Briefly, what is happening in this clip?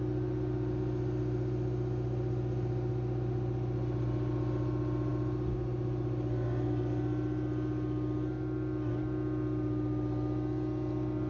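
Kubota KX057-4 mini excavator's diesel engine running steadily while the boom, bucket and thumb grab and lift a log.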